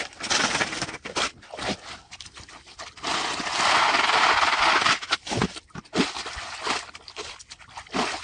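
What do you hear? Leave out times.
Gravel and sand being scooped, sieved and washed for gold panning in shallow water: scattered crunches, scrapes and splashes.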